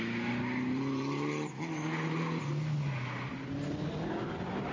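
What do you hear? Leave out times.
Mitsubishi Lancer Evo V rally car's turbocharged four-cylinder engine driven hard, revving up and dropping back again and again through gear changes, with tyres squealing and skidding in the corners.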